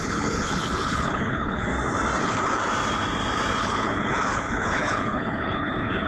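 Compressed-air gravity-feed spray gun hissing steadily as it sprays paint, with a few short dips where the trigger is eased.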